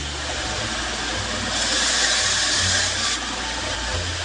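Skil 3386 benchtop band saw running steadily with its motor hum and blade hiss. The hiss grows louder for about a second and a half in the middle.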